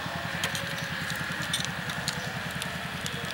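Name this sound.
engine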